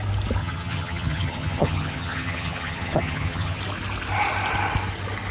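Koi pond water trickling and running steadily over a steady low hum. Two short knocks come about one and a half and two and a half seconds in.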